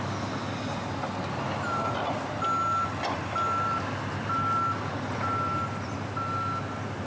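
Reversing alarm on a construction vehicle: seven steady single-pitch beeps, about one a second, beginning about one and a half seconds in. A single sharp click cuts in about a third of the way through.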